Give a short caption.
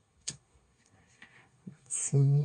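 Sparse light clicks and taps from hands handling cut nerve-plant leaves and the plant pot on a wooden table.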